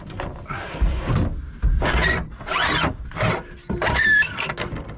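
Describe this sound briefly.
Track-saw guide rails being slid in and out of their storage rack: a series of scraping, rubbing slides, a couple with a short squeak.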